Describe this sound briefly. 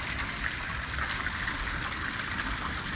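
Steady, even rushing background noise with a low rumble beneath it and no distinct events.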